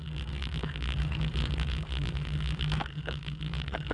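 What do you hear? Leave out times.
Wind rushing over the microphone with tyre and road noise from a bicycle riding along rough asphalt.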